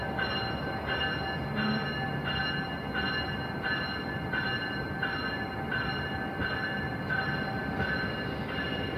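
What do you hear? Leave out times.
NJ Transit bi-level commuter train moving slowly along the platform.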